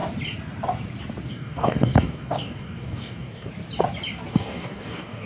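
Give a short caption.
Birds calling in the background, with many short falling chirps and lower clucking calls now and then.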